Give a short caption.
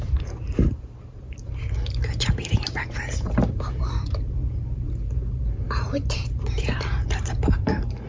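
A child eating with a plastic spoon from a plastic food container: a few sharp taps of spoon on container, with soft whispered voices and a steady low hum underneath.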